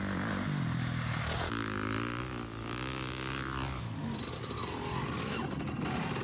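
Motorcycle engine running and revving, its pitch climbing and then rising and falling with the throttle.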